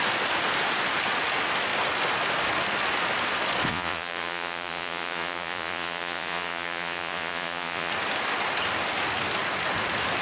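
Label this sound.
rain and hail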